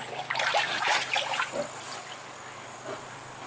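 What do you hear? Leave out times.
Brown bear shifting about in a tub of water.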